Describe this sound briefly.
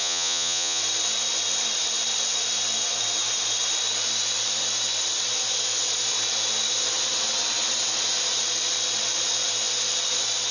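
Parrot AR.Drone quadcopter hovering, its four rotors giving a steady high-pitched whine and buzz.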